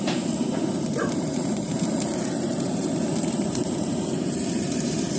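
Butane canister blow torch burning steadily, a continuous rushing flame noise, with a couple of faint clicks.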